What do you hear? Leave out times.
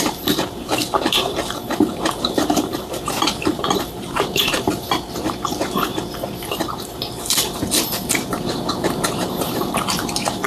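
Close-up chewing and crunching of a meal of fried tempeh and raw greens, with irregular sharp clicks of chopsticks against bowls and plates.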